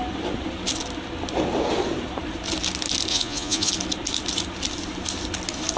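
Crinkling and rustling of a sheet of foam stickers being handled on a table, with a quick run of sharp crackles from about two and a half seconds in until near the end.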